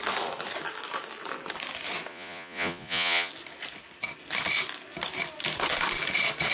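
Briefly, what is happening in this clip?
A hard plastic ball rolling and clattering around the enclosed circular track of a cat toy as a kitten bats at it through the openings, in bursts of rattling with short pauses.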